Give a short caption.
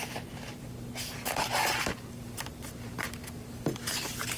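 Pages of a small handmade junk journal made from old calendar paper being turned and handled.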